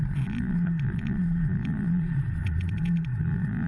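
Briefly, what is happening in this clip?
Turbocharged Yamaha snowmobile engine under load in deep snow.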